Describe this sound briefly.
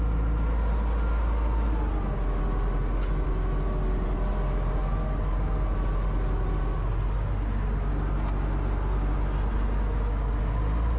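Universal U650 tractor's four-cylinder diesel engine running steadily as the tractor drives, heard inside the cab. Its note shifts a few times as the revs change.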